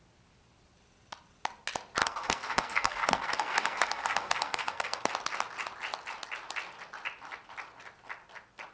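Audience applauding: a few scattered claps about a second in build quickly into full applause, which then thins out and dies away near the end.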